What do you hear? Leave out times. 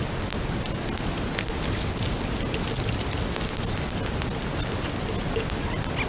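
Rain pattering in a steady wash of water.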